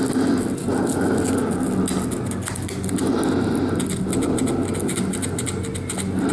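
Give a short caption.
A thin folded strip of 220-grit sandpaper scraping back and forth inside a small hole in a laser-cut wooden part. It makes faint, irregular scratching with many small ticks as it takes off laser residue and rough edges so that sliding parts will move with less friction.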